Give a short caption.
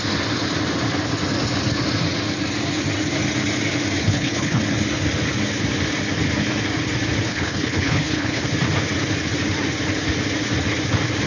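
Granite crushing plant machinery running steadily: a constant mechanical hum with a held tone, under irregular low knocking and clatter, with a few sharper knocks.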